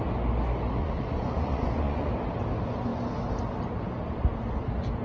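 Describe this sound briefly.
Steady low outdoor rumble with a few faint brief ticks.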